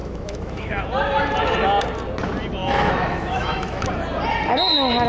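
Basketball game play in a gym: a ball bouncing on the hardwood and voices calling out across the echoing hall. A short, high referee's whistle sounds about four and a half seconds in, stopping play for a foul.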